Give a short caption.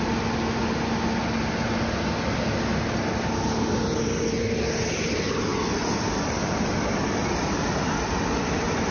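John Deere W50 combine harvester running while its unloading auger discharges soybean grain.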